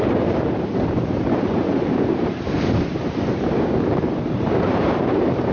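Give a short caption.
Wind buffeting the microphone over the rush of seawater and breaking waves along the hull of a sailboat beating into wind and waves.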